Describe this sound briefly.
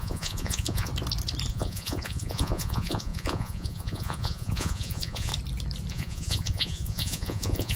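Cats chewing wet food in gravy from a bowl: quick, soft, wet clicks and smacks.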